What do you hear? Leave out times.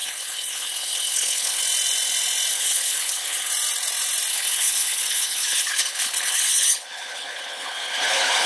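Evolution sliding miter saw running and cutting a screen door's U-channel to length.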